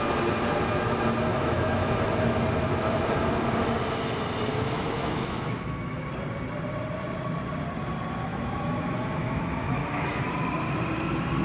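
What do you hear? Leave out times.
Electric subway trains running.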